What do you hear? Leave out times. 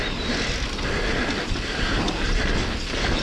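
Mountain bike riding downhill on a dirt trail: steady wind rush on the microphone over rumbling tyres and a light, continuous rattle of the bike over the rough ground.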